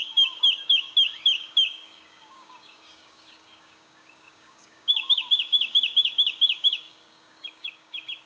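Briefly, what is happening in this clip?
Brown treecreeper calling.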